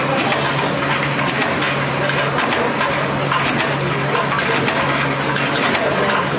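Push-cap assembly machine running: a steady hum and hiss with many small, irregular clicks as the plastic caps move along the feed track and through the rotary star wheel.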